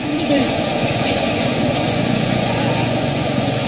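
Steady rushing noise of a river in flood, with faint voices in the background.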